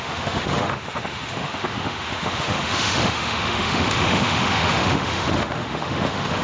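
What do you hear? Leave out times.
Wind buffeting the microphone, a gusty rumble that rises and falls over a steady outdoor background.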